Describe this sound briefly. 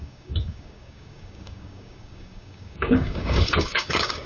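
A black bear knocking over a wooden storage box.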